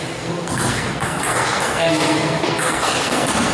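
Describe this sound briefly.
Table tennis ball being hit back and forth in a rally: sharp clicks off the bats and table at irregular intervals, a few of them much louder.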